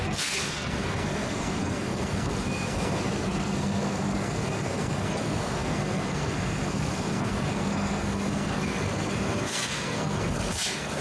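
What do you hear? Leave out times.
Steady machinery noise from a PET preform injection moulding system: a constant hum and hiss carrying a few faint steady tones.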